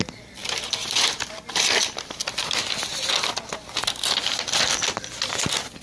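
Loose paper rustling and crinkling in short, irregular bursts as a kitten paws and burrows among the sheets.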